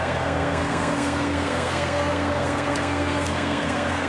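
Ice rink ambience during a hockey game: a steady low hum under an even hiss of skates on the ice, with a few faint clicks of sticks.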